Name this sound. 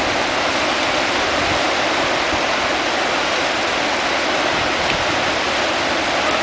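rushing water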